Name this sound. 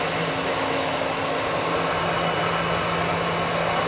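jet engine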